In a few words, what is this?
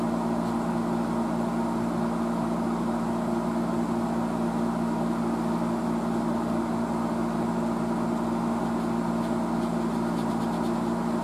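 motor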